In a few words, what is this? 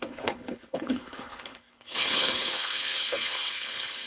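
soldering iron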